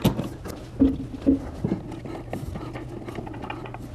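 Cordless ratchet being lifted off a hose clamp and handled among the engine bay's metal parts: the tail of a motor burst right at the start, then two sharp knocks about a second and one and a half seconds in, followed by a few light clicks.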